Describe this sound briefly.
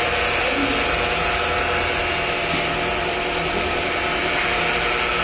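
Steady whir and hum of a running electric stand fan, even and unbroken.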